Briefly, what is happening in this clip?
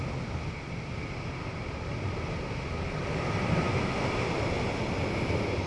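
Wind rushing and buffeting over a skydiver's camera microphone while flying under an open parachute canopy.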